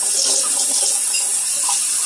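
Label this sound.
water tap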